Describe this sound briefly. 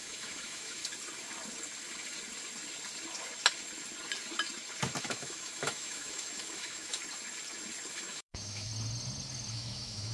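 Water trickling and splashing, changing abruptly several times.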